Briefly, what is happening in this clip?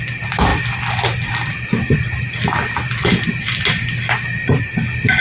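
A spoon scraping and clicking against the hard, armored skin of a grilled janitor fish (suckermouth armored catfish) and its plate as the tough skin is pried open: scattered light clicks and scrapes.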